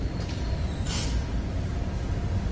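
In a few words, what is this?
workshop ambience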